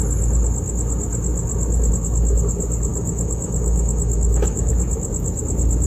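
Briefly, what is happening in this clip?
Crickets calling steadily in a high, unbroken chorus, over a low rumble.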